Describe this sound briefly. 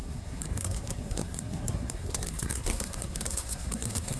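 Mountain bike riding over a rough dirt track.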